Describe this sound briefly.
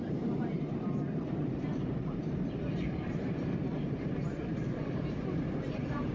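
Subway train running, heard from inside the passenger car: a steady, loud low rumble of wheels and motors on the track, with faint passenger voices underneath.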